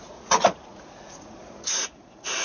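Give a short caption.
Aerosol can of squirty whipped cream spraying in four hissing bursts, the last one long. A couple of short clicks come before the first burst.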